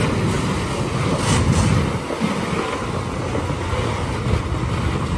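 Diesel engine of a Tata 16-wheeler tipper truck running under load as the truck pulls through deep mud, a steady rumble that slowly gets quieter.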